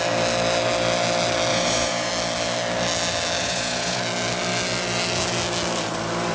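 Handheld gas string trimmer engine running at a steady high speed as it trims along a bed edge, a constant buzzing drone that eases slightly near the end.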